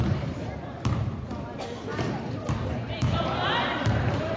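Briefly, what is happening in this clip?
Basketball bounced repeatedly on a gym floor as it is dribbled up the court, over the voices of players and spectators.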